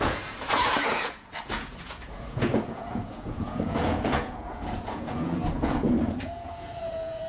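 Electric pallet truck moving loaded pallets across the truck's floor and tail lift, with irregular knocks and rattles as it goes over the deck. A steady motor whine starts near the end.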